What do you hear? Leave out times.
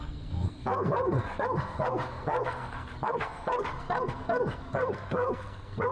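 A young mountain cur barking steadily at an opossum cornered in a hollow rotten log. The barks come in four runs of quick, evenly spaced barks, with short pauses between the runs.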